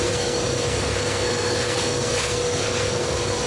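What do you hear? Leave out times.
Wet-and-dry shop vacuum running steadily, sucking up wood shavings through its hose, with a few short clicks and knocks along the way.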